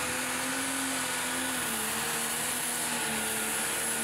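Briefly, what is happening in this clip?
Pro stock pulling tractor's turbocharged diesel engine running flat out under load as it drags the weight-transfer sled.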